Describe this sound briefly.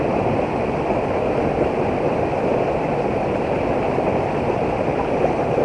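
Shallow, rocky river running fast over stones and riffles: a steady rush and babble of water that does not change.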